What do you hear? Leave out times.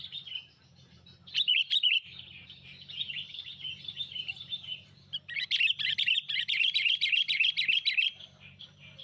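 Sooty-headed bulbul (kutilang) calling: repeated bursts of fast, chattering notes.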